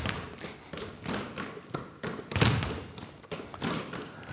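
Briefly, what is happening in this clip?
Basketballs bounced on a hard floor as percussion, a group playing a rhythm.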